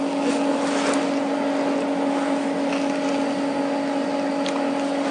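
A steady hum held at one unchanging pitch, with faint hiss and a few faint ticks.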